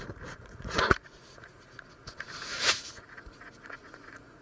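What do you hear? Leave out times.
Camera handling noise: a quick run of knocks and bumps.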